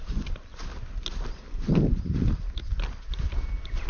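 Footsteps of a person walking on dry, short grass: irregular soft thuds and light crunches with each step, one heavier thud about two seconds in, over a steady low rumble.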